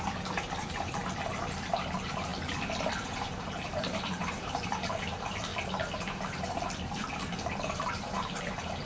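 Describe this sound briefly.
Hot-spring water pouring steadily from a spout into a bath, with a constant splashing trickle.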